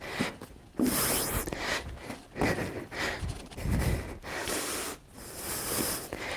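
A woman breathing hard and fast from exertion, a string of forceful hissing breaths about one a second, out of breath mid-workout.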